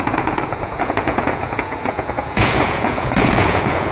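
Aerial fireworks shells bursting: a rapid run of sharp crackling pops, with one big bang about two and a half seconds in followed by a dense wash of crackle.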